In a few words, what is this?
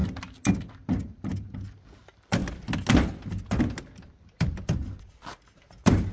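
truck tailgate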